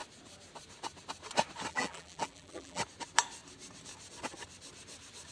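Cotton wad rubbing liquid carnauba wax over a Yamaha XV250 Virago's chrome cylinder cover in short, irregular polishing strokes, with a sharper click about three seconds in.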